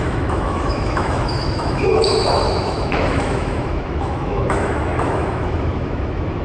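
Table tennis ball clicking off the bats and the table during play: a series of sharp, separate clicks.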